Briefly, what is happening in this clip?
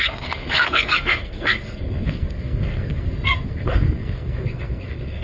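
Several golden retriever puppies yipping and barking in quick clusters of short, high-pitched sounds.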